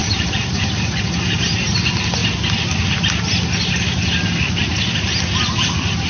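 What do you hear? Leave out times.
Birds calling outdoors.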